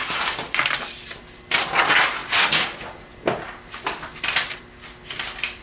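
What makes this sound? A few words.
wooden base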